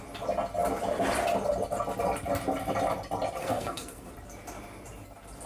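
Kitchen tap running, a steady splash of water that weakens for a couple of seconds near the end.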